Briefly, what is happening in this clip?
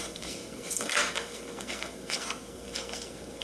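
Oracle cards being shuffled and drawn by hand.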